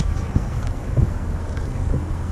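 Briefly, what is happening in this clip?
Double-bladed kayak paddle dipping and splashing with each stroke, water washing along the sea kayak's hull, over a steady low rumble of wind on the microphone.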